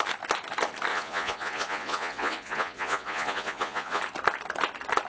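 Applause from a small crowd, many hands clapping at once in a dense, irregular patter.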